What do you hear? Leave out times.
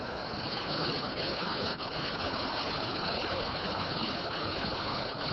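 The Namekawa Great Falls pouring and splashing down a broad rock face at low flow.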